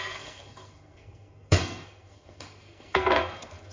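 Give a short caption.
Kitchen clatter: a wooden chopping board and a knife being set down and handled on a stone benchtop, several separate knocks and clanks.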